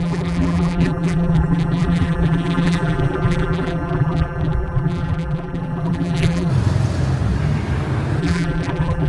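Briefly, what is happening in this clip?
Street traffic.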